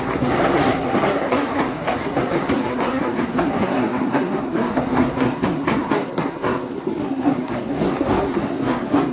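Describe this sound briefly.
Scrap front-loading washing machine, hot-wired to run, spinning an unbalanced load of clothes: a steady motor and drum hum with continuous rattling and knocking as the machine shakes and shifts across the floor.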